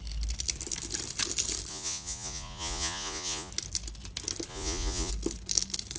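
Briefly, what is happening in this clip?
A blade carving and shaving a dry bar of soap: crisp crackling and scraping with many small sharp clicks as flakes and powder break away. Irregular throughout, with no rhythm.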